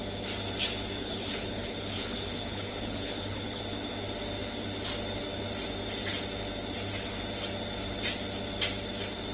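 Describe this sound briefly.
Washing machine on its spin cycle: a steady hum from the spinning drum and motor, with a few light, irregular ticks scattered through it.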